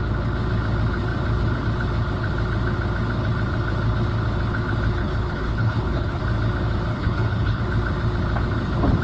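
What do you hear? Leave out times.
Motor cruiser's inboard diesel engine idling steadily, heard from inside the wheelhouse.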